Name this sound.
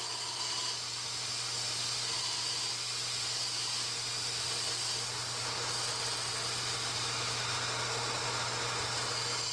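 metal lathe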